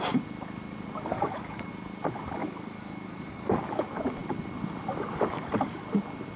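Water lapping and slapping against the hull of a small boat at sea, in irregular small splashes and knocks, with one sharper slap about three and a half seconds in.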